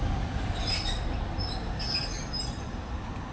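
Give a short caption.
Kobe Electric Railway train running on the track.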